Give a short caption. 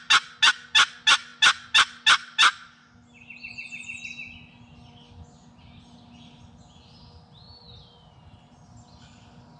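Wooden turkey box call worked in short sharp hen-turkey notes: a few single strokes early on.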